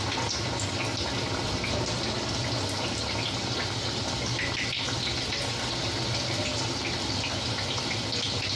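Medu vada frying in hot oil in a steel kadhai: a steady sizzle with a few crackling pops about four and a half seconds in and again near the end.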